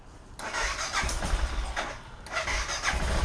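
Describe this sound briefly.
BMW GS 650 motorcycle engine being started.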